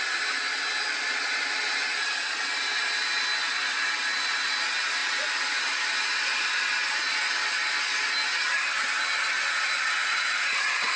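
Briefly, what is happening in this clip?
Handheld hair dryer running steadily: an airy rush with a faint high whine, growing gradually louder.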